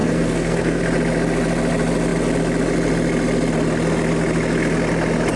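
Iseki RTS25 compact tractor's diesel engine running at a steady speed.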